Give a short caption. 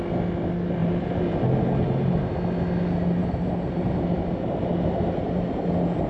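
Honda Click 160 scooter's single-cylinder engine running at a steady cruising speed, with wind rushing over the microphone.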